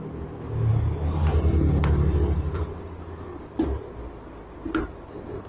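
A motor vehicle engine rumbles by, swelling and fading over about three seconds. Over it, several sharp metallic clicks as the aluminium clutch basket of a Honda CG125 engine is handled and seated onto its shaft.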